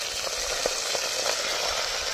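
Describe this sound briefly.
Raw chicken pieces sizzling in hot oil with whole spices in a clay handi.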